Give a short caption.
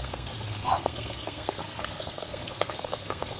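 Wild mushroom curry simmering in a blackened steel wok over a wood fire, a soft run of small pops and crackles under the freshly added phak waan leaves.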